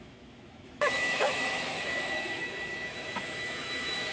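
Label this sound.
leaf blower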